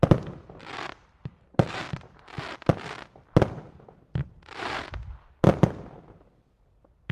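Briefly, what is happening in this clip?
Professional fireworks display.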